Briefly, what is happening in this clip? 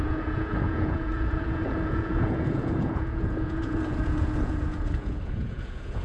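Engwe Engine Pro 2.0 e-bike's rear hub motor whining steadily under power, with wind rushing over the microphone.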